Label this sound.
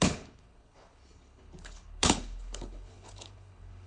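water bottle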